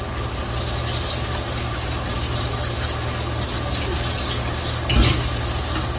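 Pork soup bubbling in a stainless stockpot with its lid ajar, a steady hiss over a low steady hum, with one short knock about four and a half seconds in.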